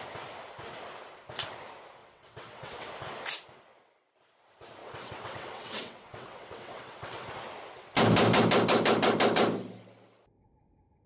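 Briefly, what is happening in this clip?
Gunfire from a cheap short-barrelled AR-15.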